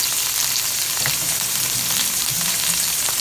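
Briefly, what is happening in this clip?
Wooden spatula scraping and tapping in a hot wok over a low sizzle as the stir-fried beef is lifted out.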